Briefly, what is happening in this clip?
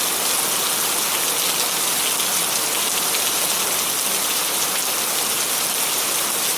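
Steady rain falling on window glass: an even, unbroken hiss of many drops.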